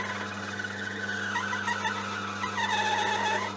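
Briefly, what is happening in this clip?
Twist drill squealing as it bores into a spinning stainless steel bar on a small lathe, over the steady hum of the lathe running.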